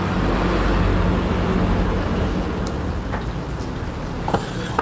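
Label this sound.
knife cutting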